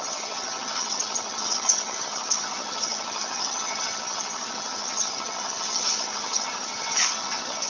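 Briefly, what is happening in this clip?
Electrolux Turbo Economia 15 kg (LTD15) top-loading washing machine in its spin cycle: the basket spinning at speed with a steady motor hum and whir, broken by a few brief clicks.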